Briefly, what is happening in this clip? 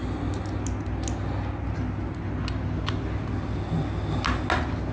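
Plastic case of an air-conditioner remote control clicking and snapping as it is pried apart with a small screwdriver: a few faint ticks.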